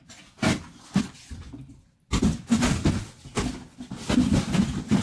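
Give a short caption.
Irregular handling noises: short rustles, scrapes and light knocks coming in bursts with brief gaps between them.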